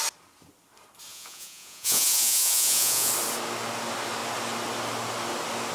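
A brief crackle of plastic wrap at the start, then a loud steady hiss that starts suddenly about one and a half seconds in and settles into a steady rush with a low hum beneath it.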